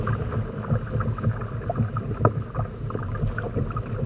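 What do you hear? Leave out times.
Water splashing and rushing along the hulls of a Hobie Tandem Island trimaran under sail, with irregular small slaps throughout.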